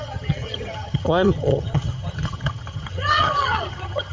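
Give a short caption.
Children's voices calling and talking over a kids' football game on an outdoor court, with a few short knocks.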